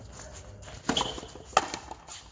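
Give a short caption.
A few sharp knocks of a frontenis ball striking rackets, the front wall and the concrete floor, three spaced hits, the last the loudest.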